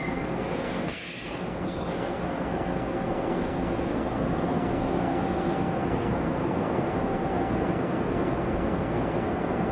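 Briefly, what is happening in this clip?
1986 Okuma MC-50H horizontal machining center running under power, giving off a loud, steady mechanical whir and hum with a few faint steady tones.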